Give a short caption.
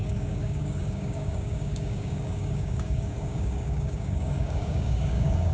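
MTR Kwun Tong Line Q-Train running, heard from inside the carriage as it leaves the station for the tunnel.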